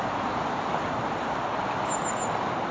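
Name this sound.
ambient noise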